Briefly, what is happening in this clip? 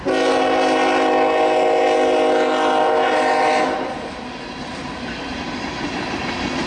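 Air horn on a Union Pacific GE Evolution-series freight locomotive sounding a short blast.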